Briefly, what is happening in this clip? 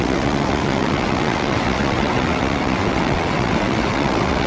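Steady rushing noise with no separate events, spread evenly from low to high pitch.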